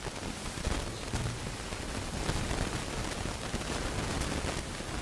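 Loud steady hiss with crackle and scattered clicks, and no clear voice.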